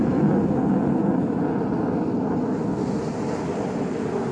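Jet noise from a military combat jet passing, a steady roar without clear pitch that slowly fades.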